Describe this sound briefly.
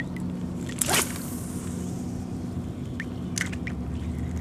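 A spinning rod and reel handled from a kayak: scattered small clicks.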